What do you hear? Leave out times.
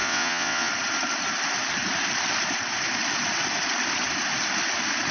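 Motor-vehicle road noise: a loud steady rush that starts and stops abruptly.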